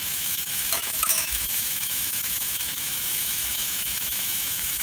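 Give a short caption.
Bacon-wrapped rolls sizzling and frying in a hot cast iron skillet, a steady spitting hiss.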